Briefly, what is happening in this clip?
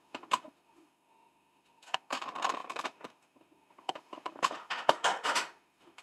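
Clicking and rattling of plastic fluorescent lamp holders and wires being handled in a sheet-metal fixture, as the blue ballast wires are pushed into the holders' push-in connectors.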